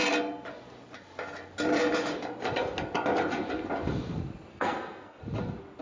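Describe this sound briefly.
Sheet-metal roof flashing being handled and bent. It rattles and knocks against the timber wall framing in a series of sharp metallic clatters.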